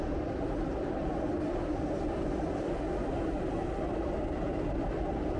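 Steady low rumble of passing city traffic, with no distinct knocks or breaks.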